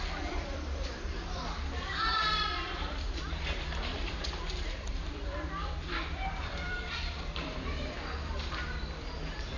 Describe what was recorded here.
soundmap: refrath/ nrw, schulhof, morgens, kinder auf fahrrädern, schritte, gespräche, project: social ambiences/ listen to the people - in & outdoor nearfield recordings